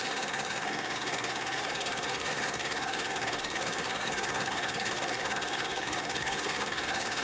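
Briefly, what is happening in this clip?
Cine film projector running with a steady mechanical clatter and whirr.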